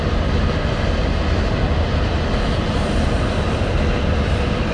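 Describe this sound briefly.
Steady low rumble of a ferry's engines as the ship manoeuvres into its berth, with a faint mechanical hum on top.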